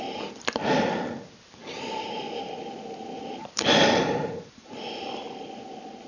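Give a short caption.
A man breathing in and out through his nose with his nose in a whisky nosing glass, smelling the whisky. A series of soft drawn-out breaths.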